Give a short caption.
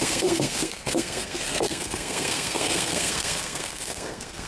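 Footsteps and rustling in dry leaves and twigs on the forest floor, with a few short cracks and snaps, as a man moves about picking up litter.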